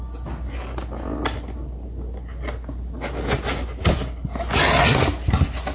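A box and its plastic packing being handled and opened: scattered clicks, knocks and crinkling, busier and louder near the end.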